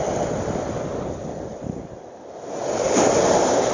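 Small surf waves washing up on a sandy beach, with wind buffeting the microphone. The wash swells louder about three seconds in as a wave runs up the sand.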